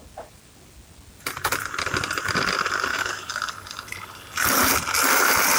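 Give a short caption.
Model railway train, a Flying Scotsman locomotive hauling Pullman coaches: near silence.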